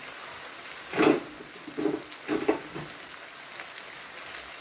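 Ackee and saltfish frying in a pan, a steady sizzle, with a few short louder sounds between about one and three seconds in.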